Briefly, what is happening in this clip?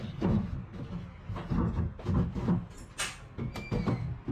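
Hinged panels of a folding wooden cage made of laminated marine plywood with palochina slats being folded and unfolded by hand: an irregular run of wooden knocks and clacks as the panels swing and meet.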